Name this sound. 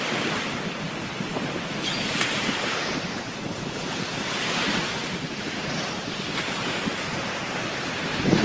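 waves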